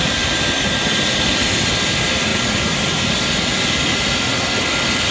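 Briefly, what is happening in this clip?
Eurocopter EC135 air-ambulance helicopter running on the ground with its rotor turning.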